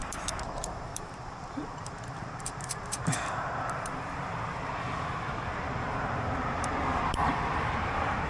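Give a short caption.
Metal climbing gear clinking: carabiners and quickdraws knocking against each other and the anchor chain as they are handled.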